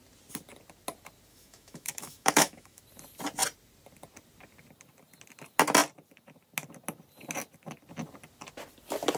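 Small, irregular clicks and taps of hands fitting wires and metal connector pins into a 3D-printed plastic housing with tweezers, with a few sharper knocks and a busier run of handling near the end.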